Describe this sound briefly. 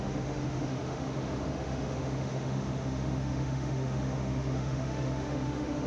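Steady drone of industrial plant machinery running, with a strong low hum.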